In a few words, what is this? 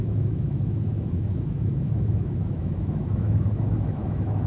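room noise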